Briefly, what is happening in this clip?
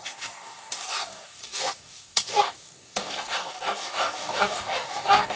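Metal spatula scraping and stirring eggs in a wok.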